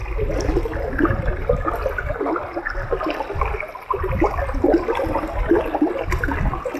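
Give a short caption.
Shallow forest stream running and gurgling past a low concrete bridge: a steady babble of water, with intermittent low rumbles underneath.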